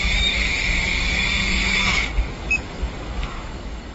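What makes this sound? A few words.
quadcopter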